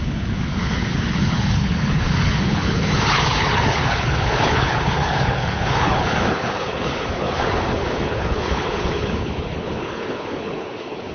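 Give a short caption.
Airbus A320's twin CFM56 turbofan engines on the landing rollout.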